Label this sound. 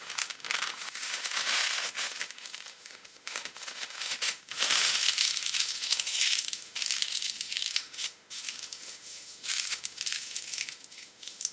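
crinkling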